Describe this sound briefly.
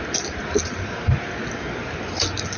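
Footsteps crunching on dry leaf litter and twigs: a few faint, irregular crackles.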